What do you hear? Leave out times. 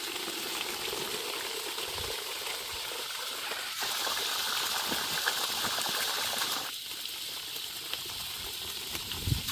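Water from an electric pump's outlet pipe splashing steadily into a plastic bucket and onto wet ground, its tone shifting several times.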